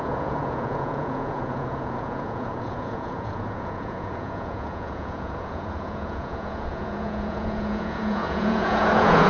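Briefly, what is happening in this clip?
Steady road and engine noise heard from inside a moving car's cabin on a highway.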